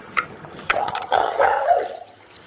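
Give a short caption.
A dog barking in three quick runs of barks, after a few sharp clicks.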